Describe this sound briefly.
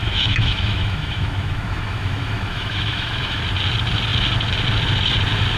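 Royal Enfield Himalayan motorcycle's single-cylinder engine running steadily under way at road speed.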